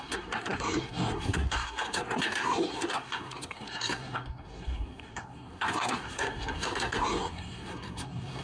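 A roll of barbed wire on a wooden spool stand with a metal pipe axle, rattling and clicking with irregular metallic knocks and clatter as the wire is worked. A low steady hum comes in about two and a half seconds in.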